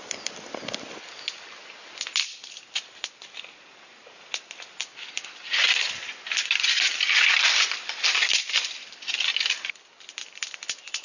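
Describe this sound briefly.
Rustling and crinkling of dry plant material being handled, mixed with many scattered sharp clicks and crackles from a small wood fire.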